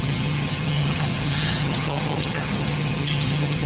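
A steady low hum with faint room noise during a pause in talking, broken by a few small ticks.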